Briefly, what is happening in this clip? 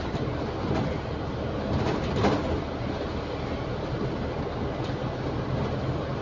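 Double-decker bus running along the road, heard from the upper deck: a steady engine drone and road noise, with knocks and rattles from the bodywork.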